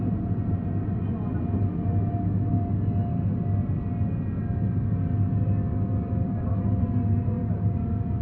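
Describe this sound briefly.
EP2D electric multiple unit running: a steady low rumble with a constant whine and fainter electric whines that fall slowly in pitch.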